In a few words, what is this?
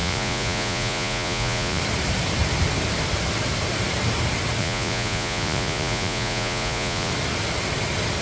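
thunderstorm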